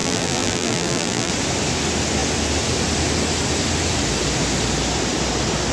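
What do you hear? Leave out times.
Waterfall: a steady rushing of falling water.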